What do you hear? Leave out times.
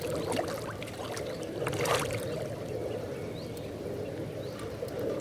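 A hooked fish swirling and splashing at the water's surface while being played in.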